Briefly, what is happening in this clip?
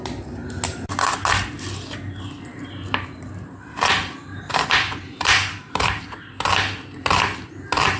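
Kitchen knife chopping garlic cloves on a wooden cutting board.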